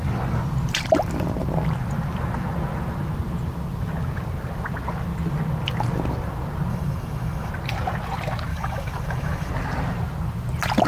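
Seawater lapping and dripping in a rock crevice at the shoreline, over a steady low rumble; a sharp drip about a second in and a short cluster of splashes near the end, then the sound cuts off.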